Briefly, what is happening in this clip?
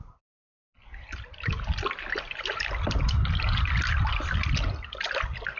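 Scrubbing a ceramic tile in a bucket of water.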